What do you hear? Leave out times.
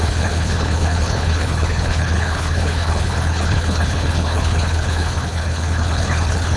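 1909 Ford Model T's four-cylinder engine running at a steady speed while the car drives along, a steady low drone under wind and road noise in the open car.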